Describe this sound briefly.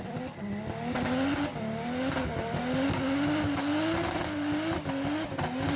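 Drag car doing a burnout: the engine climbs in revs.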